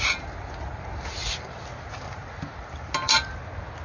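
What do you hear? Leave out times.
Short spells of scraping and rubbing.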